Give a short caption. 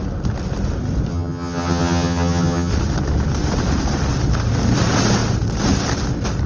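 Hurricane-force wind and driving rain around a vehicle: a loud hiss that swells and eases with the gusts, over a deep rumble of wind on the microphone.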